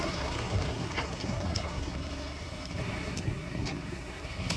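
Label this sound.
diesel engine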